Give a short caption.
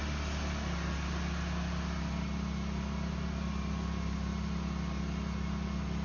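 Pro-Drive 36 hp surface-drive mud motor pushing a flat-bottom boat, running steadily at high throttle.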